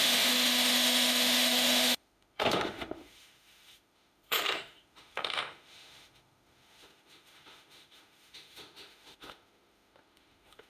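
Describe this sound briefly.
Belt grinder running steadily with a hum while a drill-bit spike spun in a cordless drill is ground against the belt.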